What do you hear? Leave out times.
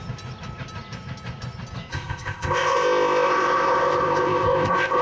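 Strasburg Rail Road #89 steam locomotive and its passenger train running with a fast, even beat.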